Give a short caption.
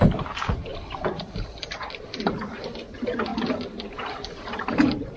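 Small waves lapping and slapping against a boat's hull.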